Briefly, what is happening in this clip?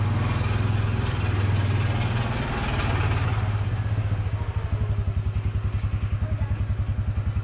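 Engine of a Mule utility vehicle running as it drives slowly, with a strong low hum.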